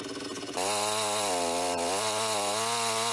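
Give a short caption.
Chainsaw running at idle, its pitch wavering.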